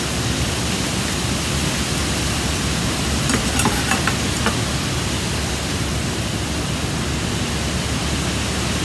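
Steady hiss, with a few light clicks about three to four seconds in from a knife cutting a smoked beef short rib on a wooden cutting board.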